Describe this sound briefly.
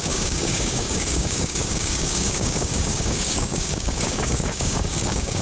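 Riding noise from a motorcycle on the move: loud wind rush on the microphone over the running engine and tyres on asphalt.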